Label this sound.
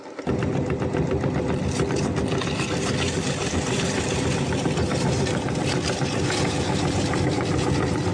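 meat grinder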